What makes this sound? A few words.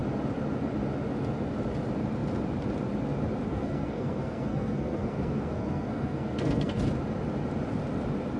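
car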